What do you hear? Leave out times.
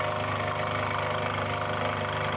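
Scroll saw running with its blade stroking up and down as it cuts tight curves in a thin wooden sheet: a steady mechanical drone with a fast, even chatter.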